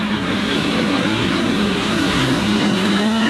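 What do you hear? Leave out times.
Trophy truck's engine revving as it is driven hard over dirt.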